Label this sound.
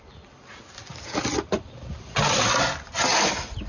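oven peel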